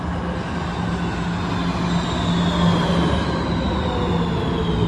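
RET metro train pulling into the station, its motor whine falling in pitch as it slows, over the steady running noise of the train.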